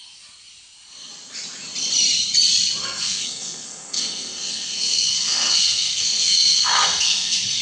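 Tropical rainforest ambience: a dense, steady, high-pitched insect chorus that fades in over the first two seconds, with a few short bird calls about three, five and a half and seven seconds in.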